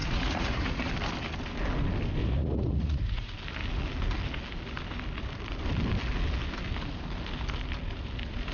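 Wind rumbling and gusting on the microphone of a moving bicycle, with a gust about two seconds in and another near the end, and a scattering of fine crackles on top.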